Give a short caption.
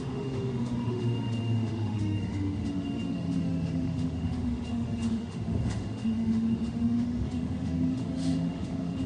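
Electric tram running on street track, heard from inside.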